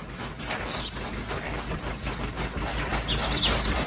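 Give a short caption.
Small steam locomotive chuffing as it approaches, a steady run of knocks growing louder.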